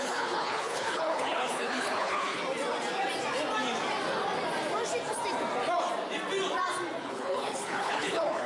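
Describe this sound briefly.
Many people talking at once in a large hall: a steady wash of overlapping chatter with no single voice standing out.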